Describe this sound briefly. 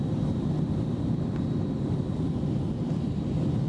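Airbus A321 cabin noise in flight: the steady roar of jet engines and airflow heard through the fuselage, with a faint high-pitched whine held underneath.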